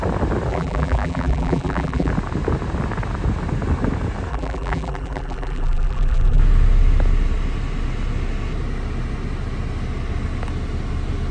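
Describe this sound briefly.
Range Rover Velar engine idling, heard from inside the cabin as a steady low hum.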